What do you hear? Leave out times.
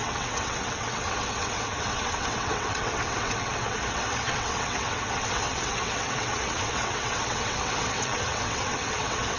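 Chekkalu discs deep-frying in hot oil in a steel kadai: a steady sizzle.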